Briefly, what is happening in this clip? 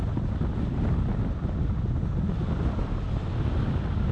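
Steady low wind rumble on the microphone of a camera on a moving car, mixed with road noise.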